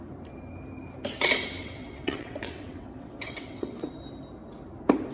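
Scattered clinks and knocks of kitchen utensils and a bowl, several sharp taps spread through, the two loudest close together near the end.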